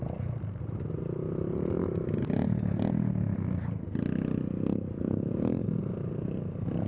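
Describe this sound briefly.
Dirt bike engines running and revving as the bikes pull away and ride along a gravel track, the revs climbing and dropping several times through the gears.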